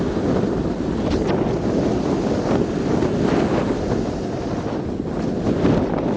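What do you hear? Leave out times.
Wind rushing over the camera's microphone while the mountain bike rolls along an asphalt road, a steady low rushing with a few faint rattles.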